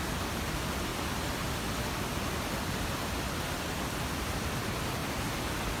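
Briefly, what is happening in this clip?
Steady, even rush of water from Iguaçu Falls: a wide curtain of waterfalls and the river rapids below them.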